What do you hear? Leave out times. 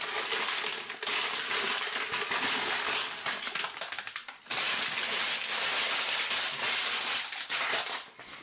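Crinkle-cut potato crisps pouring from a plastic bag into a stainless steel bowl, rattling and crackling against the metal and each other along with the bag's crinkle.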